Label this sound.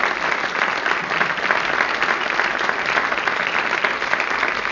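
audience applause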